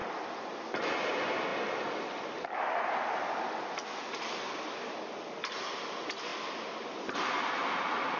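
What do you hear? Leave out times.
Steady rain hissing, swelling and easing in gusts of wind.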